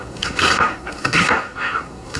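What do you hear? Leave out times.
Chef's knife chopping an onion on a plastic cutting board, a long run of sharp knocks on the board.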